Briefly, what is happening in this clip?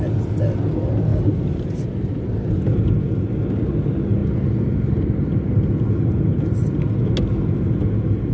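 Steady low road and engine rumble heard from inside a moving vehicle.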